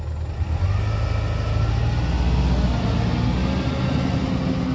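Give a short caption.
Diesel engines of an excavator and a dump truck running steadily while stone is loaded.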